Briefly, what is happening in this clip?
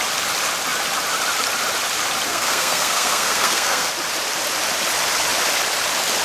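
Fast river water rushing steadily over a shallow rocky riffle.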